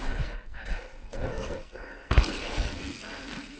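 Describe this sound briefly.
Mountain bike rolling over a dirt trail: wind noise and tyre rumble, with knocks from the bike hitting bumps.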